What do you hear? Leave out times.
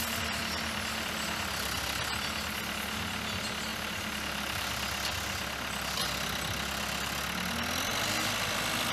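Diesel engine of heavy construction equipment running steadily, its pitch shifting a few times.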